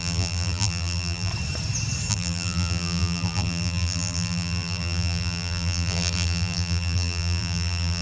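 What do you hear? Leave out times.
Outdoor ambience: a steady low rumble under a constant high-pitched whine.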